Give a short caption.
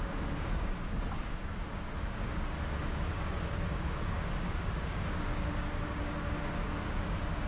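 Steady cabin noise inside a city transit bus at highway speed: the engine's drone and tyres on wet pavement, with a faint whine that comes and goes.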